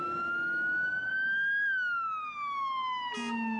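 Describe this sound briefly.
Wail siren of a Scania fire and rescue aerial pumper truck responding.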